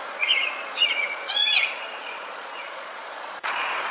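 Pika calling: a few faint short squeaks, then one loud, short, high-pitched call about one and a half seconds in, over a steady outdoor hiss. After a cut, another call starts right at the end.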